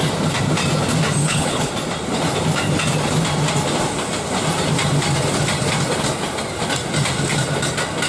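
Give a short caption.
Electric commuter train (KRL Commuter Line multiple unit) rolling past close by, its wheels clattering over the rail joints in a steady clickety-clack.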